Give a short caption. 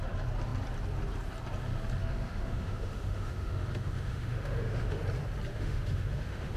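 Model trains running on a large model railway layout: a steady low rumble of the locomotives' motors and wheels on the track.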